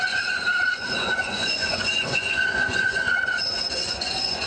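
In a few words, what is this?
tram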